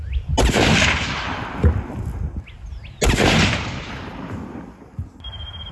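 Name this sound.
rifle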